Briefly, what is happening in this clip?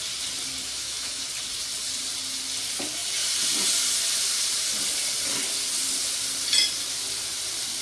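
Meat sizzling on a tabletop Korean barbecue grill pan in a steady hiss, with a few short clicks of tongs on the pan.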